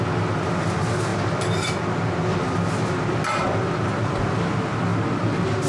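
Dishes and utensils clinking in a busy restaurant kitchen: a few sharp clinks, the loudest about three and a half seconds in, over a steady kitchen background noise.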